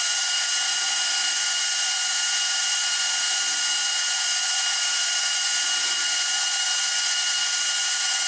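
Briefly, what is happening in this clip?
Two RC servos, a Hextronic HX12K and a JX PDI-6221MG, powered at 5.82 volts, giving off a steady high-pitched electrical whine from their motors.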